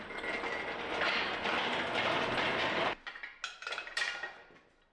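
Steel engine hoist (cherry picker) being dragged across a concrete shop floor, its casters and frame rattling for about three and a half seconds. It stops abruptly, followed by a few separate metal clinks and clanks as the hoist is set in place.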